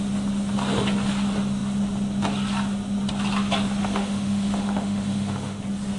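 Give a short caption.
Hands kneading crumbly semolina dough in an aluminium basin: irregular scraping rubs and soft pats of dough against metal, over a steady low hum.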